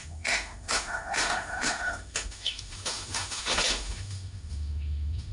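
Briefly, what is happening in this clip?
A blade chopping into a bamboo stalk.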